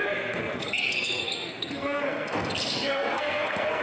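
A basketball dribbled on a hardwood gym floor, with a couple of high sneaker squeaks about a second in and again near three seconds, over voices echoing in the hall.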